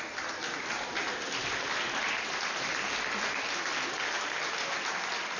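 Audience applauding, many hands clapping together.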